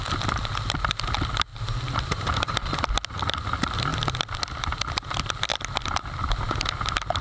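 Heavy rain on a moving motorcycle: rapid, dense tapping of raindrops striking the camera, over steady wind and road noise. The motorcycle's engine runs underneath.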